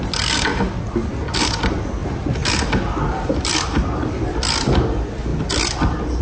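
Ratchet wrench clicking in six short runs about a second apart as the BMW N46 engine is turned over by hand at the crankshaft after fitting the timing chain.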